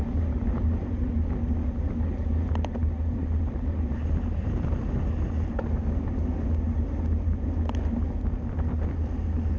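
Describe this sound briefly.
Steady wind rumble buffeting the microphone of a camera riding on a racing bicycle at speed, with a few faint clicks.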